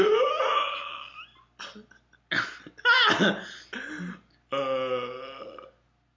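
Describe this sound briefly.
Young men making goofy wordless vocal noises.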